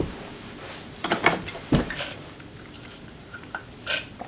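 A few short sips of coffee through a straw, with small scuffs from the cup being handled and a soft thump about two seconds in.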